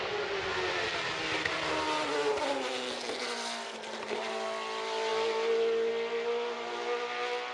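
Group C sports-prototype race car engine running at speed. Its pitch drops as the car goes past about one and a half to two and a half seconds in, then holds a steady note as the car pulls away into the corner.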